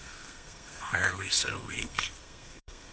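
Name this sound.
voice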